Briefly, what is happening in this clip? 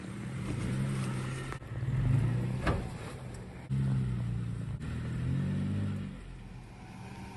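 A lifted Nissan Xterra's V6 engine revving up and down as it crawls off-road through ruts and over rocks.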